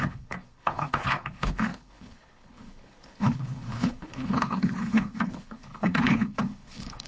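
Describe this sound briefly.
Pliers and brass plumbing fittings on a boat's water heater clinking and clicking repeatedly as the fittings are worked loose, with water running at times.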